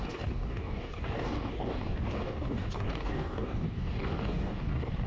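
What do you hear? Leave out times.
Wind buffeting the action-camera microphone during a mountain-bike descent on an enduro trail, a constant low rumble with many quick clicks and rattles from the bike and its tyres running over the ground.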